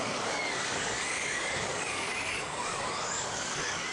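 Radio-controlled short course trucks racing on a dirt track, their brushless electric motors whining in several overlapping tones that rise and fall in pitch as the trucks accelerate and pass.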